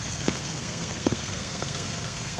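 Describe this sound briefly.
Forest ambience.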